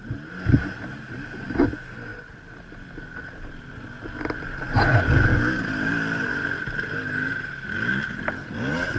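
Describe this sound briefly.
Dirt bike engine revving unevenly, its pitch rising and falling as it labours up a rutted climb.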